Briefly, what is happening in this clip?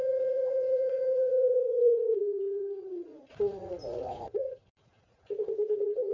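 Ringneck dove of the long-voiced 'puter pelung' type cooing.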